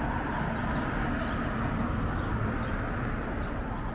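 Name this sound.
street traffic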